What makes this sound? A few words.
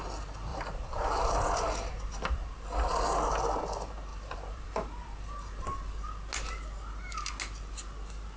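pen drawing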